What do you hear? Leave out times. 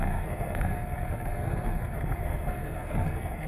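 Can-Am ATV's V-twin engine idling steadily close to the microphone.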